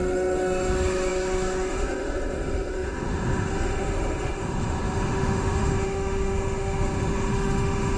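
72cc Polini-kitted Honda two-stroke scooter engine with a prototype S23 expansion-chamber pipe, held wide open at around 11,700–11,800 rpm: one steady high note that creeps slightly higher about two seconds in, with wind rushing on the microphone.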